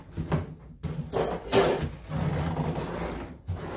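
Gift wrapping paper being torn open and crumpled: a couple of sharp rips about one and a half seconds in, then longer rustling of the paper.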